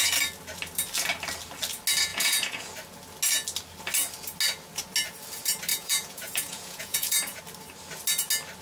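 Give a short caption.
Pomegranate seeds pattering and clicking onto a stainless steel pot as gloved hands break the fruit apart and pick the seeds out, with the rind tearing.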